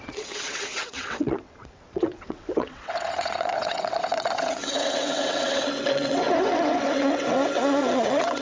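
Sucking and slurping through a straw from a bottle: a few short gulping slurps, then a steady drawn-out suck with a squeal that wavers in pitch toward the end.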